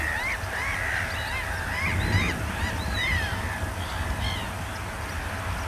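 A flock of birds calling faintly: many short calls that rise and fall in pitch, overlapping and repeated, busiest in the first few seconds and thinning out towards the end.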